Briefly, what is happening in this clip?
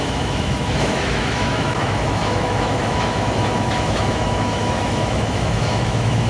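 Machinery of an automated industrial glove-washing line running.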